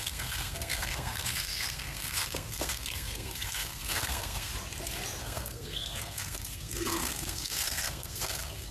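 Dry leaf litter rustling and crackling in irregular spurts as infant monkeys crawl and scramble through it.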